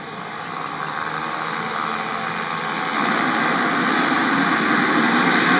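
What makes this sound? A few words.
motocross bikes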